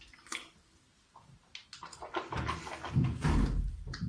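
A child rinsing his mouth with water from a cup and spitting into a bathroom sink: short wet sloshes and splashes after a quiet second, the loudest a little past three seconds in.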